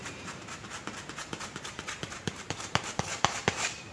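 Rubber spatula packing grout into a floor-tile joint and scraping off the excess: faint scrapes and light ticks against the tile, coming faster toward the end.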